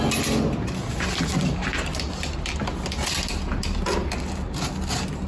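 Hands handling and pressing on a large cardboard shipping box, with scattered sharp clicks and taps against the cardboard.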